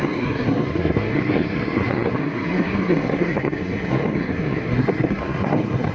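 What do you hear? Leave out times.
Steady jet aircraft noise on an airport apron with a constant whine, mixed with wind rumbling and crackling on the microphone.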